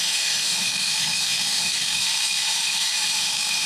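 Rapid, steady clicking of a bicycle freewheel ratchet, as a wheel spins freely, starting abruptly.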